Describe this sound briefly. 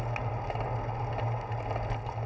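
Bicycle riding over asphalt, picked up by a handlebar-mounted action camera: a steady, loud rumble of tyre and road vibration and wind on the microphone, with small clicks and rattles scattered through it.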